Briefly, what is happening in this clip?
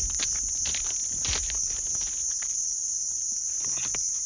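A steady high-pitched insect chorus fills the forest.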